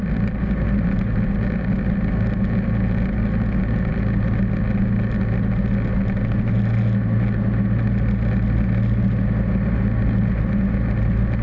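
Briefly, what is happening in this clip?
John Deere D140 lawn tractor's V-twin engine running steadily under load, driving its snowblower attachment as it throws snow, loud and close to the microphone.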